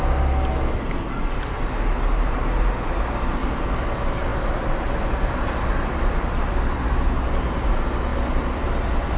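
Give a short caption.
Heavy truck's diesel engine running at low speed while maneuvering.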